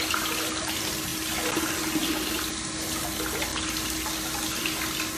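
Kitchen tap running steadily into the sink while hands are scrubbed clean under the stream.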